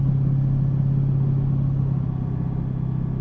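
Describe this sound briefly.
Septic truck's engine running under load as it drives, a steady low drone whose note changes in steps a few times.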